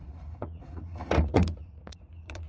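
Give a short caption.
Irregular metallic clicks and knocks from a socket wrench and extension working a bolt inside a hollow steel Jeep Grand Cherokee WJ door.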